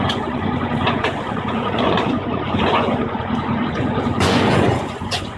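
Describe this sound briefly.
Diesel engine of a high-reach demolition excavator running steadily, with scattered knocks and clatter as its bucket breaks away masonry at the roofline.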